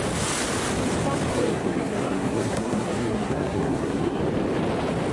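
Choppy sea surf with small waves breaking and washing in, under strong wind buffeting the microphone with a steady low rumble.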